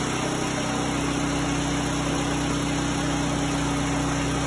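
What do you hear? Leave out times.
Kohler engine of a Woodland Mills HM130Max sawmill running at a steady idle while warming up.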